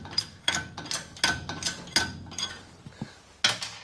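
Steel clinking and tapping: a run of sharp metal-on-metal knocks, about two or three a second, some ringing briefly, then a pause and one last knock near the end.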